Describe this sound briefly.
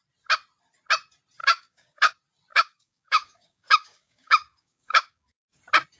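Green junglefowl calls played as a hunting lure.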